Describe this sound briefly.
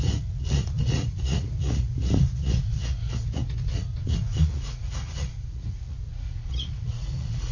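Kittens scrabbling and scratching in quick runs of rasping strokes as they claw and scramble, in two spells with a lull between, and a couple of short kitten mews. A steady low hum runs underneath.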